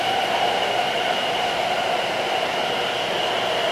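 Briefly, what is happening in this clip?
Taipei Metro C341 train running between stations, heard inside the car: a steady rumble of wheels on rail with the whine of its Siemens IGBT-VVVF traction inverter and motors.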